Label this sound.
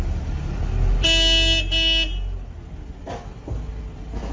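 vehicle horn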